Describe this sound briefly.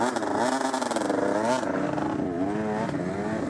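Dirt bike engines revving up and down over and over, with the throttle blipped on and off, at times more than one bike at once.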